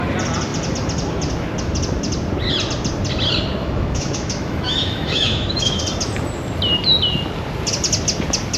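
Small birds chirping and calling in park trees: quick series of high chirps throughout, with a few short down-slurred whistles about six and a half to seven and a half seconds in, over a steady low outdoor background hum.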